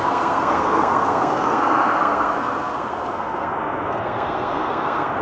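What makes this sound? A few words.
jet engine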